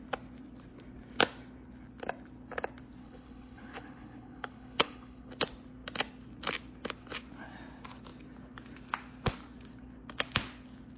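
Heat-treated Flint River chert being knapped: sharp, irregular clicks as small flakes snap off the edge of the point, roughly one or two a second.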